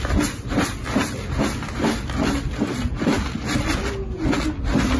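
Jhalmuri (dry puffed rice mixed with chopped vegetables) tossed and shaken in a plastic basin: a dry rattling rustle with irregular sharp taps, about three a second.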